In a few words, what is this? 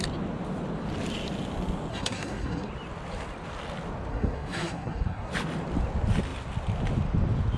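wind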